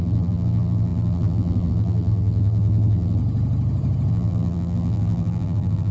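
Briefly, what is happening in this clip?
Harley-Davidson Softail Heritage Classic's V-twin engine and exhaust running steadily on the move.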